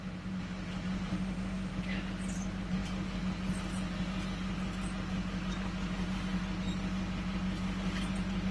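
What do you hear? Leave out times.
Pickup truck engine idling steadily, a low even hum.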